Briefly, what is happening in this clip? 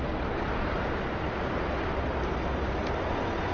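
C-130H Hercules's Allison T56 turboprop engines running on the runway, a steady drone, with the number 2 engine shut down.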